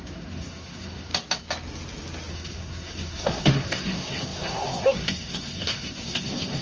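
Ramen-shop kitchen cooking: a steady sizzling hiss, with sharp clinks of metal utensils about a second in and again later. A brief wavering, falling tone comes about three and a half seconds in.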